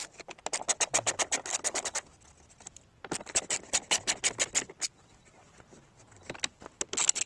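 Hand screwdriver turning out screws from the plastic cover above a VW Passat B6 grille: rapid clicking in three runs of one to two seconds each, with short pauses between.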